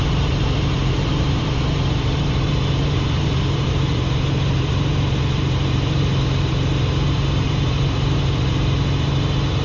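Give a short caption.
Helicopter in flight: a steady, unchanging engine and rotor drone with a strong low hum and a fainter high whine above it.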